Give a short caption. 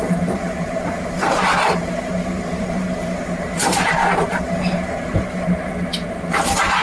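Kitchen knife scraping at a raw whole chicken on a wooden cutting board.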